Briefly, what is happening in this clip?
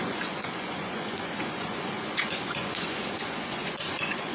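Someone eating with spoons: chewing and mouth sounds, with frequent small clicks of the spoon against the bowl.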